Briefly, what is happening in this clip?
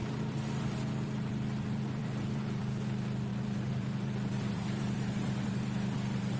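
Tow boat's engine running steadily at speed, heard from on board.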